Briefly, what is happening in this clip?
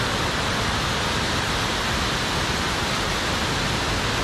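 Oshinkoshin Falls, a large waterfall, pouring steadily: an even, unbroken rush of falling water.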